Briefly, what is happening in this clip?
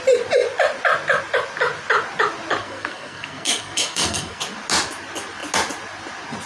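A woman laughing hard in short breathy bursts.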